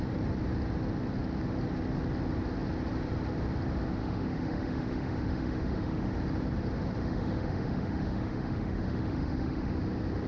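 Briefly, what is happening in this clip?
BMW R1250GS Adventure's boxer-twin engine running at road speed, mixed with wind rush and tyre noise picked up by a camera on the front of the bike.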